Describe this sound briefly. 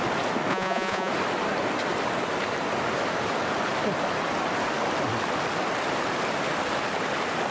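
Shallow river flowing steadily over stones and boulders, an even rushing of water with no break.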